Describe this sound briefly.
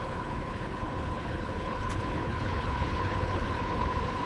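An unseen CSX freight train approaching on diesel locomotive power: a low rumble that slowly grows louder.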